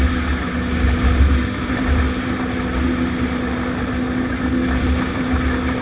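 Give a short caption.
Snowmobile engine running at speed, heard from the rider's seat over wind rush and low buffeting on the microphone.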